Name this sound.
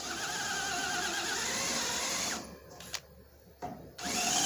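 drill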